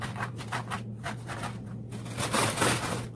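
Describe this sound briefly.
Hands spreading and pressing small stones across a painted canvas: gritty rubbing and scraping in irregular bursts, with pauses between them. A faint steady low hum sits underneath.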